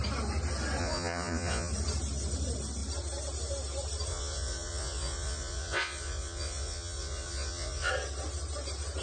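Steady hiss and crackle of a torch cutting into a steel excavator bucket, over a constant low hum, with one sharp metallic knock about five and a half seconds in.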